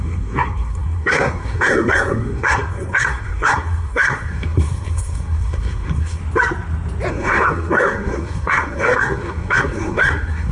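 A dog barking and yelping in quick runs of short, sharp calls, in three bouts with pauses between.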